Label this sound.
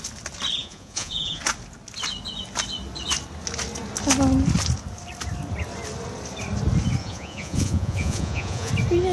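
bird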